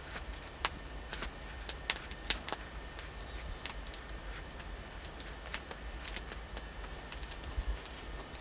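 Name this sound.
horseshoe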